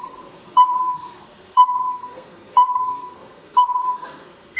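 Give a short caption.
Film-leader countdown beeps.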